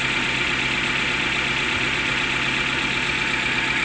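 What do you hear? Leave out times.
Suzuki Carry Futura pickup's four-cylinder engine idling rough and shaking, as if one cylinder's ignition is not firing: a misfire at idle.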